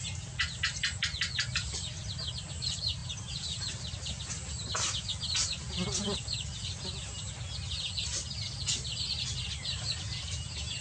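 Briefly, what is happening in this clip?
A brood of young chicks peeping constantly around a mother hen.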